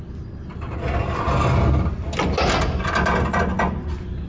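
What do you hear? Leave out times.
A rustling swish.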